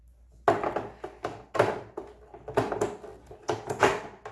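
D-cell alkaline batteries clacking and knocking against each other and into the plastic battery compartment of a paper towel dispenser as they are pushed into place. It is a string of about ten sharp clicks and knocks, starting under a second in.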